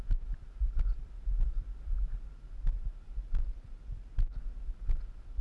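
Footsteps of the camera wearer walking over dry grass and dirt: a steady thump about every two-thirds of a second, over a low rumble on the microphone.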